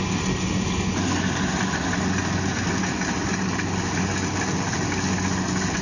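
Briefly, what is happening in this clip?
Kubota DC-70 rice combine harvester running steadily while cutting rice: the diesel engine's even drone over the clatter of the header and threshing machinery.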